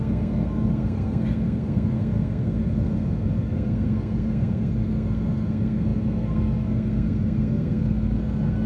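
Steady cabin noise of a jet airliner in flight, heard inside the cabin beside the wing: the turbofan engines' even drone with a steady low hum.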